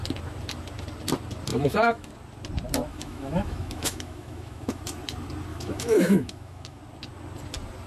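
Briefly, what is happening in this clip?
Plastic mahjong tiles clicking and knocking as they are drawn, discarded and set down on a felt-topped mahjong table: many short, sharp clicks at irregular intervals. Voices talk briefly now and then in between.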